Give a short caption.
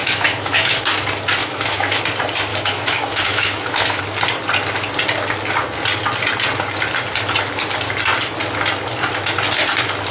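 Eggs frying in hot oil in a nonstick pan, sizzling with a steady run of sharp crackles and pops, while more eggs are cracked and dropped into the pan.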